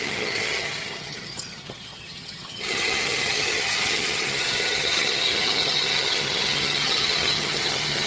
Very soft sound of a railing stimulated by softly scratching its coating with a rock and fingers and by throwing some fallen leafs at it. You can also hear the particular sound of some kind of lawnmower that is surprisingly not unpleasant to the ear.
(binaural: DPA into ZOOM H6)
Serra De Conti AN, Italy, 26 May, 16:24